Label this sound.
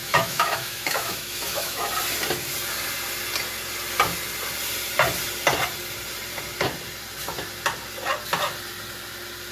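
frying food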